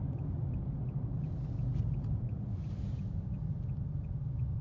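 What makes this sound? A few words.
car interior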